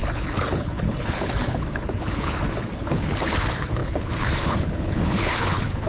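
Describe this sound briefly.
Wind buffeting the microphone over moving tidal water.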